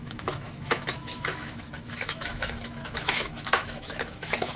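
Cardboard perfume box being opened and handled by hand: scattered light clicks, taps and scrapes of the packaging.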